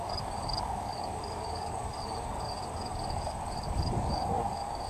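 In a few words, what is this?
insect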